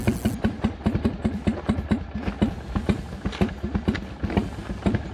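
1988 Harley-Davidson Softail's 1340 cc Evolution V-twin idling, a steady pulsing beat of several firing pulses a second.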